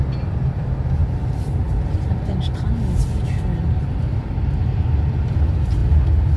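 Camper van driving, heard from inside the cab: a steady low rumble of engine and tyres.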